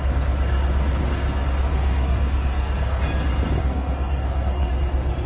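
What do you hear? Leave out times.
Norfolk Southern diesel locomotives rumble past with a thin high squeal over the engine noise.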